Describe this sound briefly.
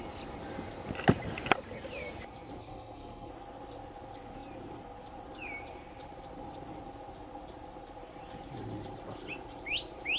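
A steady insect drone of crickets or cicadas, with a bird repeatedly giving short, quick whistled notes in runs of four or five.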